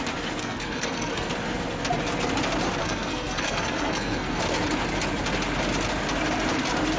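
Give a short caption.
Off-road vehicle driving over a rough dirt track, heard from inside the cabin: steady engine and road rumble throughout.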